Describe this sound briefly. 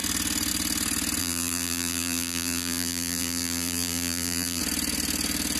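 Okmo Microcosm Rider-Ericsson hot-air pumping engine running steadily with its gas burner lit.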